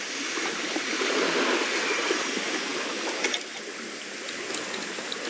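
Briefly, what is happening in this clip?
Steady rushing noise of seawater lapping against a concrete seawall, with scattered sharp clicks of fishing tackle being handled.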